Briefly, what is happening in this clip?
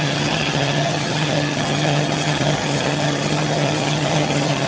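Russell Hobbs electric hand mixer running at a steady speed, its beaters whipping double cream in a bowl.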